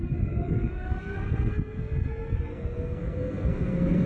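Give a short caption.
CFL class 2200 double-deck electric multiple unit passing close by as it gathers speed. Its traction whine rises steadily in pitch over a heavy rumble of wheels on rail.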